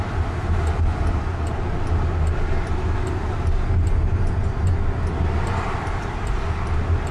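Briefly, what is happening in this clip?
Steady deep road and tyre rumble heard inside the cabin of a moving Jaguar I-Pace electric car.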